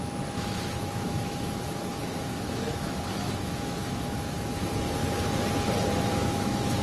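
Jet aircraft engines running steadily: a broad rush with a constant whine, growing slightly louder toward the end.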